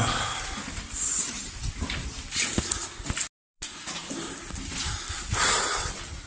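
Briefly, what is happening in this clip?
A person's footsteps and hard breathing while walking up a long, sloping tunnel, with irregular short steps and scuffs throughout.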